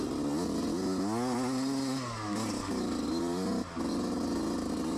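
Dirt bike engine revving up and down as the rider works the throttle through the course. The pitch climbs to a peak about two seconds in and falls off, with a brief drop in loudness shortly before four seconds as the throttle is closed, then it picks up again.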